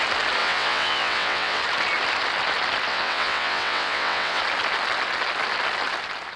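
Studio audience applauding steadily; the applause fades out quickly near the end, leaving a faint low hum.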